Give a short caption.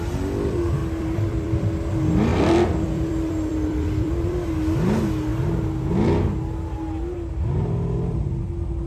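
Rock bouncer buggy's engine revving hard in repeated rising and falling bursts as it claws up a steep rock-and-dirt hill climb.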